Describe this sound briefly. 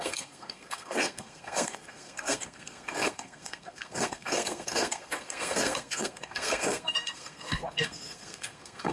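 Two people slurping noodles off chopsticks and chewing, in many short, irregular wet bursts.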